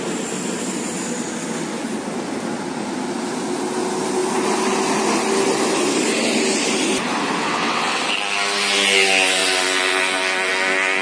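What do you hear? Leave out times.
Two large intercity coaches passing close one after the other, with diesel engines running and tyres hissing on the road.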